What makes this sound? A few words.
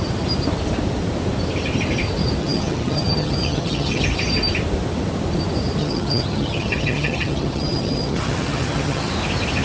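bird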